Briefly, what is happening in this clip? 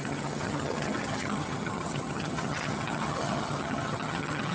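A vehicle engine idling.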